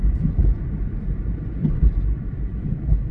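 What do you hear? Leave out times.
A car driving on a gravel road, heard from inside the cabin: a steady low road rumble and tyre noise, with small scattered clicks.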